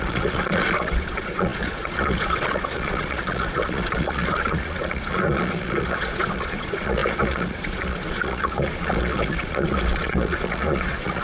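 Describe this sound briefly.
Double-bladed kayak paddle dipping into sea water, a splash with each stroke, with water washing along the kayak's hull.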